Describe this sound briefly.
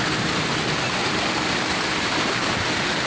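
Small mountain stream cascading over bare rock slabs, a steady rush of running and splashing water.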